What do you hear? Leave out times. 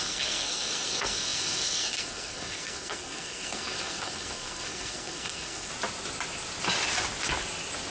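Scattered light clicks and knocks over a steady high hiss.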